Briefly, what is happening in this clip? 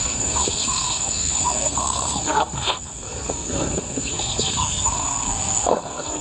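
Male lions growling low while feeding at a kill. Birds chirp repeatedly and a steady high insect drone runs behind.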